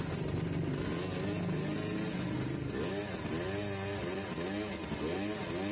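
50cc scooter engine, freshly rebuilt with new parts, running stationary; in the second half it is revved in a run of quick throttle blips, each rising and falling in pitch, about one or two a second.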